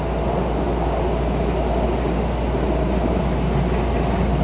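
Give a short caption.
Steady running noise inside a moving Miami Metrorail Hitachi railcar on the elevated track.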